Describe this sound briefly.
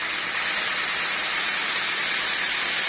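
Band sawmill blade cutting lengthwise through a dry teak log: a steady, even hiss of the blade in the wood over the running machine.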